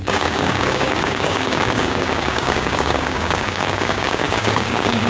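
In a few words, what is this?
rain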